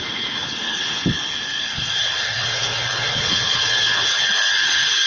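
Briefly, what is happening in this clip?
ScotRail Class 385 electric multiple unit pulling away from the platform, its traction equipment giving a steady whine of several high tones that grows a little stronger as it draws away.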